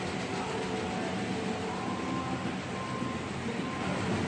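Conveyor belts and packing machinery of a tomato grading and packing line running steadily: a dense, constant mechanical noise with a few faint held tones.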